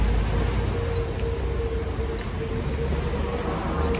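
Outdoor background: a steady low rumble with a steady mid-pitched hum, and a few faint, short, high chirps.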